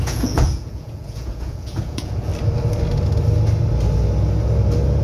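City bus interior: a sharp clunk about half a second in, after which the sound drops, as the doors shut. Then the engine rumble builds, with a faint rising whine, as the bus pulls away from the stop.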